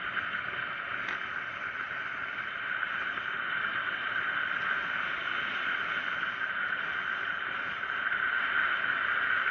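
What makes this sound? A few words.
wind noise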